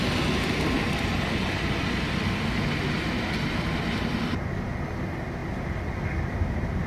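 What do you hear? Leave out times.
Model train running on the layout's track: a steady rumble and hiss with no distinct events.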